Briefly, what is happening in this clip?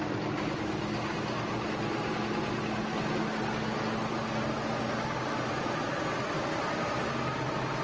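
Large farm tractors driving past one after another, their diesel engines running steadily.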